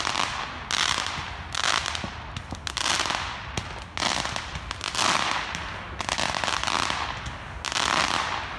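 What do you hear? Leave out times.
Fireworks going off one after another in rapid succession.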